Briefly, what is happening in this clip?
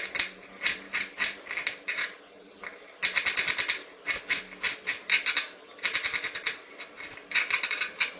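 Kitchen knife chopping onion and green chillies on a plastic cutting board: runs of rapid, even knocks broken by short pauses.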